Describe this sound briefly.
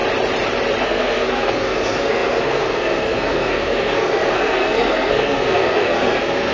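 Cement mixer truck running steadily while it discharges concrete down its chute: a continuous engine and drum noise with no breaks.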